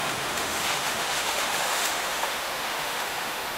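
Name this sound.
sea waves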